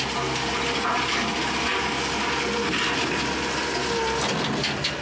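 Gehl 5640 skid steer's diesel engine running steadily while the hydraulically driven toothed drum of an FFC Preparator landscape rake churns through soil and stones, giving a continuous gritty noise over the engine.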